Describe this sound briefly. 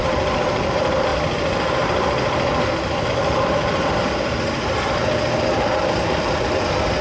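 Steel roller coaster's chain lift running steadily as a loaded train is hauled up the tall lift hill, a continuous mechanical rumble and clatter with a faint steady whine in it.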